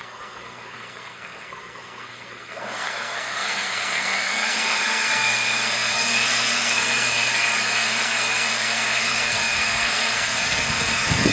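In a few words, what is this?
whirligig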